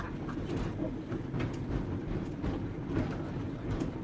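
Vintage 1928–29 Oporto-built, Brill-type streetcar running along the track, heard from inside the wooden car: a steady low rumble with repeated sharp clacks from the wheels and car body.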